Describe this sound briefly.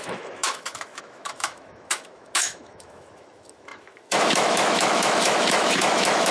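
AR-15 with a 10.5-inch Faxon pencil barrel in 5.56 firing a magazine dump.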